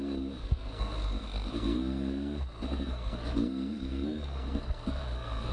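Yamaha YZ250X two-stroke single-cylinder dirt bike engine revving in short throttle bursts every second or two, its pitch rising on each burst and dropping back between them.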